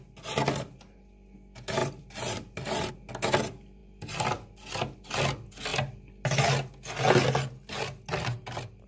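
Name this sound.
spoon scraping frost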